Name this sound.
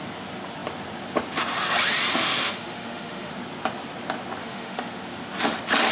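power drill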